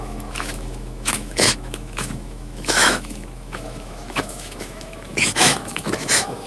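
A woman sobbing: short, ragged gasping breaths and sniffs at irregular intervals, over a faint steady low hum.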